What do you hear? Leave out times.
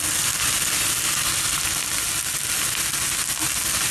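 Onions, green chillies and curry leaves sizzling in coconut oil in a frying pan, with scattered crackles, as shredded fried chicken is tipped in and a wooden spatula stirs through it.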